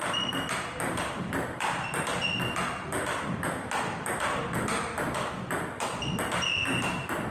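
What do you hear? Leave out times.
Table tennis rally: the ball clicks sharply off the paddles and the table in a quick, steady succession as two doubles players take alternate shots.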